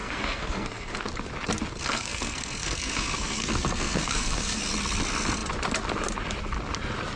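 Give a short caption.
Mountain bike being ridden over a rough trail: steady tyre and riding noise with frequent clicks, knocks and rattles from the bike.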